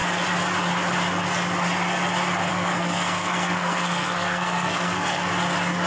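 Electric countertop blender running steadily at one speed, whirring through a jar full of liquid baghrir batter.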